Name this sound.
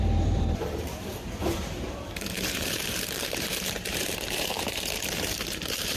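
chip bag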